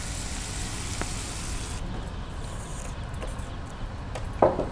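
Tomato-onion masala sizzling in a nonstick pan as water is poured in from a steel jug. The steady hiss cuts off abruptly about two seconds in, followed by a few light clicks of the spoon stirring.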